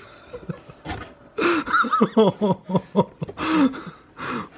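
A man laughing: a quick run of short 'ha' bursts starting about one and a half seconds in, then two longer laughs near the end.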